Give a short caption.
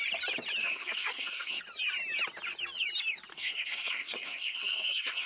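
A crowded flock of young chickens cheeping and clucking without pause, with many short, high calls overlapping.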